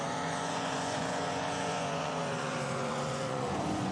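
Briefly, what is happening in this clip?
Mud trucks and a mud buggy running their engines hard through a mud bog.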